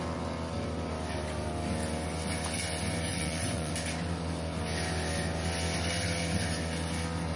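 Backpack brush cutter's engine running steadily as its 45 cm blade trims the leafy branches of an ixora hedge.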